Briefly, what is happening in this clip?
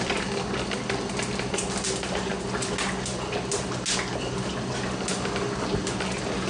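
Salt cod pieces cooking in oil in a frying pan for bacalao al pil pil, the oil crackling in scattered, irregular sharp pops. A steady low hum runs underneath.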